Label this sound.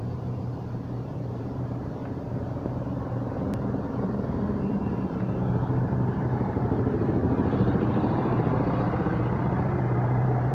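vehicle engine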